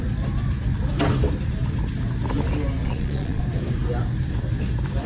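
Store background sound: a steady low hum, with one short, sharp sound about a second in.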